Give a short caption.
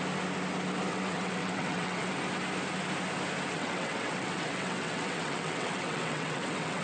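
Wood pellet production line machinery running: a steady, loud mechanical drone with a constant low hum, from the motor-driven belt conveyor and the plant's machines.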